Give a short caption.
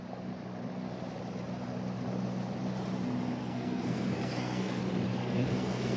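Small motorboat's engine running steadily with a constant low hum, with water rushing along the hull and wind on the microphone.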